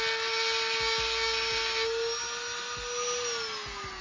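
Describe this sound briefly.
Handheld rotary grinding tool running with a steady high whine, burring metal off a car's rear brake spindle to clear the big-brake caliper bracket, with two stretches of heavier grinding hiss.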